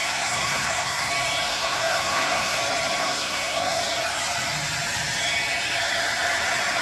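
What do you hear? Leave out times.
Handheld hair dryer running steadily as it blows wet acrylic paint outward across a canvas, with a faint whine that comes and goes.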